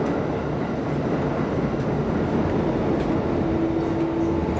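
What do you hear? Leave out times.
Keikyu 1000 series electric train (set 1033, the 'doremi' Siemens-inverter set) running through the subway tunnel, heard from inside the car. Its wheels rumble steadily on the rails.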